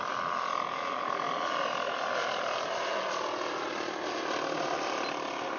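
Twin propeller engines of a quarter-scale Beechcraft 18 radio-controlled model airplane running at flying speed, a steady drone whose pitch drops partway through as the plane passes overhead.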